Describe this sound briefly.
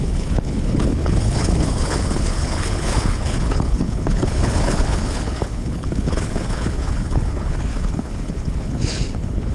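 Wind rumbling on the camera microphone of a skier heading downhill.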